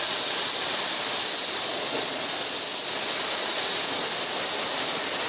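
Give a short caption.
Oxy-acetylene cutting torch with a washing tip running with the cutting oxygen on: a loud, steady hiss as the jet wash cuts a backing strip off a steel plate.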